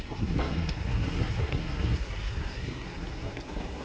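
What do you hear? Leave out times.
Wind buffeting the microphone on a mountain bike riding down a dirt flow trail, with the tyres rolling over hard-packed dirt and loose stones and occasional clicks and knocks from the bike.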